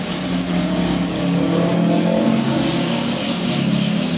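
A motor vehicle's engine revving, its pitch wavering up and down and louder in the middle.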